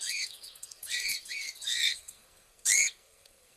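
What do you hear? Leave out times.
Budgerigars chirping.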